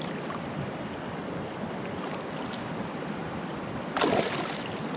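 Steady rush of river water running through rapids, with a short, louder burst of noise about four seconds in.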